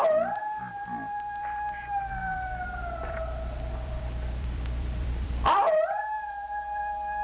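Two long howls about six seconds apart. Each starts sharply, then holds one note that slowly falls in pitch, over a steady low rumble.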